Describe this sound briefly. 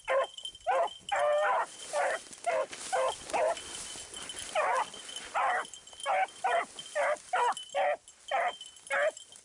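Beagles barking in full cry as they run a rabbit's track: a quick, almost unbroken string of barks with only brief pauses.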